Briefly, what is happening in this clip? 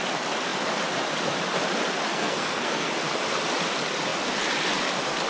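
Fast-flowing creek water rushing steadily over shallow rapids.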